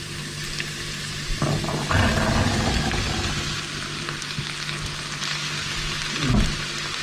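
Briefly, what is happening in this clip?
Chopped onions sizzling in hot lard in a Dutch oven.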